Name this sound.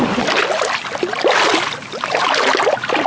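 water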